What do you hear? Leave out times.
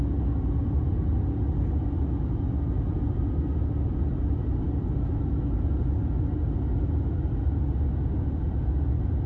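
Airbus A350-900's Rolls-Royce Trent XWB engines at takeoff thrust, heard inside the cabin.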